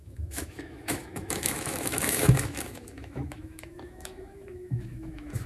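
Clear plastic zip bags holding folded linens crinkling as they are handled, in irregular bursts that are loudest about one and a half seconds in.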